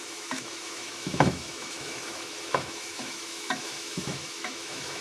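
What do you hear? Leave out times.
Cubed chicken breast sautéing in a stainless steel pot, with a soft steady sizzle, while a spoon stirs it and knocks against the pot in irregular clicks.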